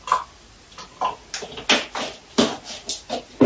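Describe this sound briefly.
Kitchenware and cupboards handled while making coffee.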